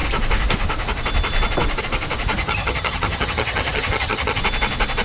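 Golden retriever panting fast and evenly, open-mouthed with tongue out: panting from excitement.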